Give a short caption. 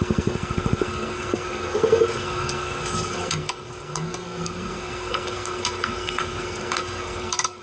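Wooden spatula stirring chunks of pork in sauce in a metal pot.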